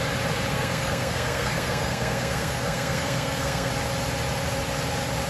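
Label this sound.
combine harvester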